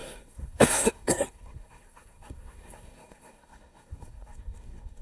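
Hunting hound panting. About half a second in there are two short, loud rushes of noise.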